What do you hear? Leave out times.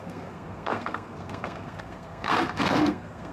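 Plastic toys knocking together as they are handled and put into a plastic basket: a few sharp clicks.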